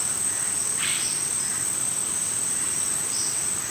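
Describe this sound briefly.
Amazon rainforest ambience.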